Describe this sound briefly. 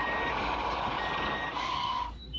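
Two short reversing beeps over a running vehicle engine.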